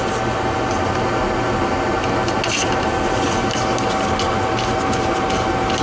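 Small clicks of a screwdriver and plastic parts as an opened wireless mouse is handled and reassembled, the loudest a quick double click about two and a half seconds in, over a steady mechanical hum with a faint even whine.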